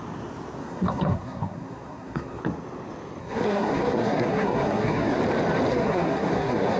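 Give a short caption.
A few knocks as a plastic container's lid is handled.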